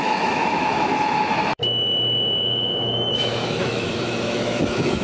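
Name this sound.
train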